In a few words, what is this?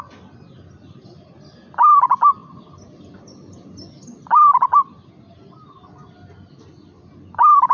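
zebra dove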